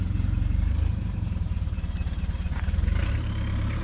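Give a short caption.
Nissan Terrano's diesel engine running with its rear exhaust section removed, a loud, open, unsilenced exhaust note as the vehicle pulls out.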